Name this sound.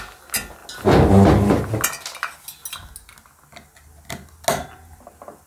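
screwdriver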